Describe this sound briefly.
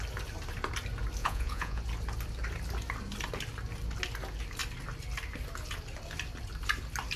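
A sow and her piglets eating together: a steady scatter of wet smacking and chewing clicks.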